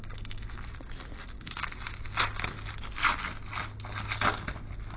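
Foil wrapper of an Upper Deck Series 1 hockey card pack being torn open and crinkled: a string of short, irregular crackles and rustles.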